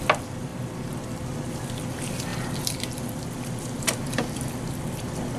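Wet eating sounds as roast turkey meat is pulled apart by hand and eaten: a few short sharp smacks and clicks over a steady background hum.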